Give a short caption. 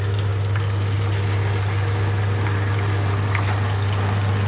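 Whole chicken deep-frying in hot oil in a caldero pot, a steady sizzling and bubbling, over a steady low hum.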